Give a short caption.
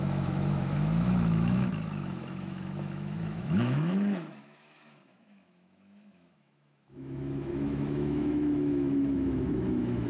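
Supercar V8 engines running at low speed in street traffic.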